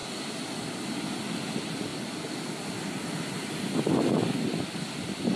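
Steady roar of breaking surf. From about three and a half seconds in, irregular gusts of wind buffet the microphone, louder than the surf.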